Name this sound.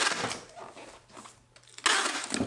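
packing tape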